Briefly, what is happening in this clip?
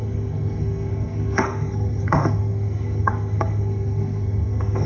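Metal spoon clinking against a ceramic bowl as soft cheese is scooped out: a few sharp clinks.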